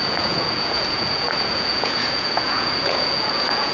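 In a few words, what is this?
footsteps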